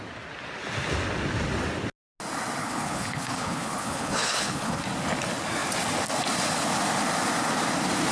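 Surf breaking and washing up a pebble beach, with wind on the microphone; the wash swells to its loudest late on. The sound cuts out completely for a moment about one and a half seconds in.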